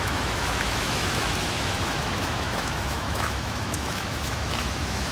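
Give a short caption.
Heavy rain pouring down.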